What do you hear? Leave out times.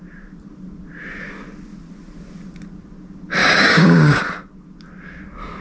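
A man's short strained hums and breaths through a nose plugged with nose-hair wax.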